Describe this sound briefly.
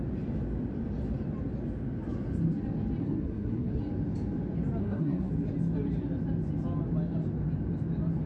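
City tram running along street rails, a steady rumble of wheels and running gear.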